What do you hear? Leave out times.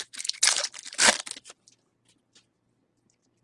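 Baseball card pack wrapper being torn open and crinkled: a couple of sharp clicks.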